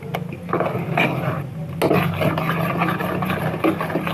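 Metal spoon stirring thick dosa batter in a stainless-steel bowl, scraping the sides with several sharp clinks of spoon on steel, as baking soda is mixed in just before cooking. A steady low hum runs underneath.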